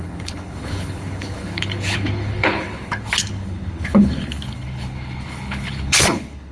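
Metal clinks and knocks of a socket and pneumatic impact wrench handled against the steel of a Toyota Coaster's front brake assembly, over a steady low hum. There are several separate knocks, the loudest about four seconds in, and a short louder burst near the end.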